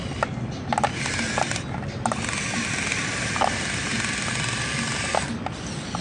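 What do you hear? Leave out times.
Radio-controlled Komatsu model excavator's small electric motors and gearboxes whirring as the arm and bucket move.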